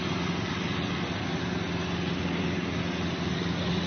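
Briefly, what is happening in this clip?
Gatra rice combine harvester running steadily as it cuts and threshes standing rice. Its engine and machinery make an even, unbroken hum.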